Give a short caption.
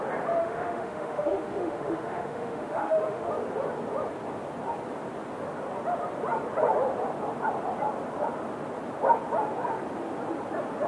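Dogs barking repeatedly and irregularly over a steady background hiss of night ambience.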